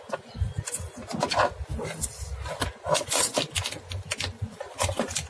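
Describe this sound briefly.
Clear plastic film crackling and crinkling as fingers peel it off the plastic casing of a solar charge controller.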